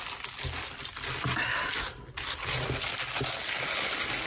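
White tissue paper rustling and crinkling as it is unfolded by hand inside a cardboard mailer box, with a few soft knocks. The rustling stops briefly a little over two seconds in.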